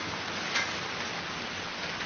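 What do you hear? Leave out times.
Steady rain shower falling with an even hiss, broken by frequent sharp taps of single drops striking close by.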